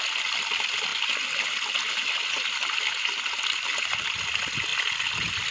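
Water running steadily down a narrow channel dug in mud and pouring into a woven bamboo basket trap, a continuous rushing, splashing sound.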